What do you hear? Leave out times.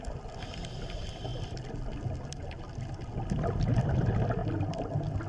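Scuba diver breathing through a regulator underwater: a short hiss with each inhalation.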